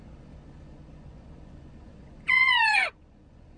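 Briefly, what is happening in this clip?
A cow elk mew blown on a hunter's call.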